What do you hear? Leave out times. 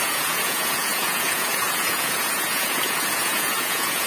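Small waterfall: thin streams of water falling over a rock ledge and splashing onto rock and into shallow water, a steady, unbroken rush.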